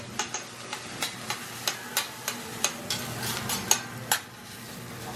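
Hibachi chef's metal spatula and knife tapping and clacking on a steel teppanyaki griddle while chopping fried rice: irregular sharp clacks several times a second over a steady low hum.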